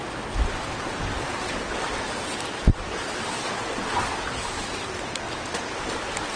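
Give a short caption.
Steady wash of the sea and wind, with a few brief low bumps.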